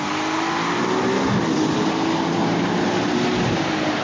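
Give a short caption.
Ferrari F80's twin-turbo V6 hybrid engine under load. The note falls.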